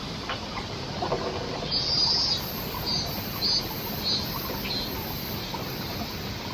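A wild bird calling in a quick run of about five short high chirps, the first one longest and loudest, over the steady rush of running spring water.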